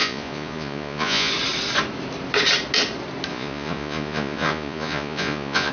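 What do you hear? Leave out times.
Metal scraper pushed across a wood-veneer top, scraping off thick chemical stripper and softened old finish in a series of short strokes.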